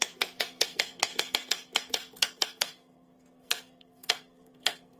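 Chef's knife chopping carrots on a wooden cutting board: a quick run of about fifteen chops, about five a second, for nearly three seconds, then three slower single chops. A faint steady hum lies beneath.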